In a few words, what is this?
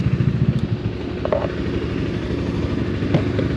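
motorcycle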